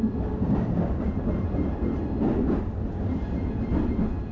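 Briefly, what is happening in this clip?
Keisei Line electric commuter train running along the track, heard from inside the carriage: a steady rumble with scattered sharp clacks of the wheels over rail joints.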